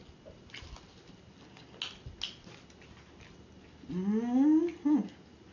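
Closed-mouth chewing of a fried stuffed jalapeño with a few sharp mouth clicks, then a rising hummed "mmm" of enjoyment about two-thirds of the way in, ending in a short falling hum.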